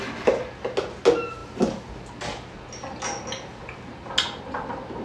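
A small metal spoon being handled and tasted from: scattered light clicks and a few brief, thin clinks, about eight in all.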